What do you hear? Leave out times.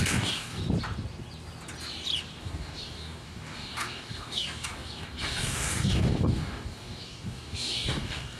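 Thin steel tie wire being threaded, pulled tight and twisted through galvanized chicken-wire mesh to sew a seam: scattered clicks, scratches and small squeaks of wire on wire.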